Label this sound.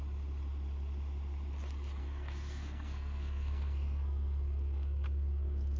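diesel engine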